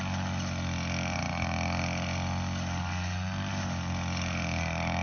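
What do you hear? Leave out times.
Petrol brush cutter running at high speed.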